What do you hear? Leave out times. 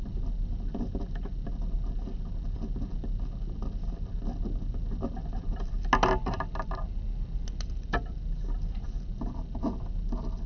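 Pens scratching on paper as words are written, over a steady low hum.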